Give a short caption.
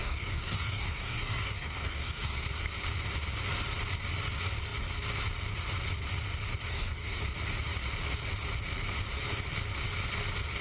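Motorcycle cruising at road speed: a steady low engine drone under continuous wind rush buffeting the bike-mounted camera's microphone.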